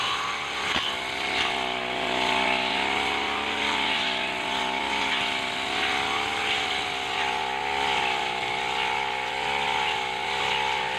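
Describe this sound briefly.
Backpack brush cutter engine running at high speed as the cutting head slashes through grass and weeds. The engine pitch wavers slightly as it works.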